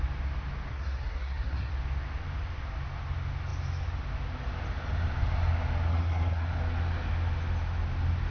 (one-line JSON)
{"title": "all the mornings of the ... - sept 1 2013 sunday", "date": "2013-09-01 09:01:00", "latitude": "46.56", "longitude": "15.65", "altitude": "285", "timezone": "Europe/Ljubljana"}